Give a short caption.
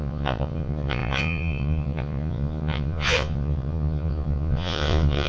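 A plastic stucco float scraping and rubbing.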